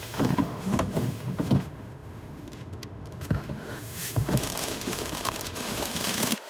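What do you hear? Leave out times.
Unpacking sounds: plastic wrapping crinkling and cardboard rustling, broken by sharp knocks and clicks as parts are handled and set down.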